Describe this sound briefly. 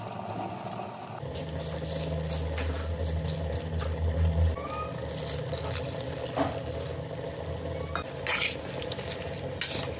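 Cooking sounds from a pan on the stove.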